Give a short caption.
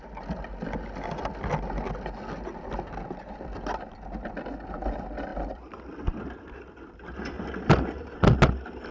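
Dungeness crabs and a wire crab pot knocking and rattling against a GoPro housing. Irregular clicks and knocks run throughout.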